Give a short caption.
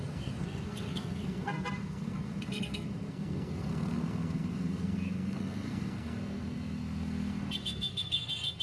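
Motorcade of cars and other vehicles running in traffic with a steady engine and road rumble, and car horns tooting again and again, several at once in places.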